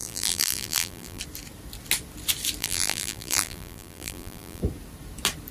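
Small plastic bags of diamond-painting drills being handled, crinkling in short bursts with scattered light clicks. A sharp click about three seconds in is the loudest sound.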